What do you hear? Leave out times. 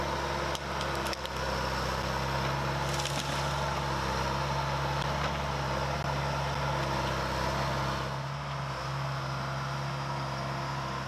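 Diesel engine of a John Deere crawler loader running steadily at work as it pushes over a tree.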